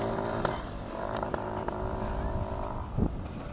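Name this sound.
engine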